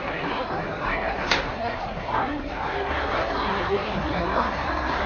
Lane, Section, Sānhé Rd, Sanzhong District - Traditional markets
New Taipei City, Taiwan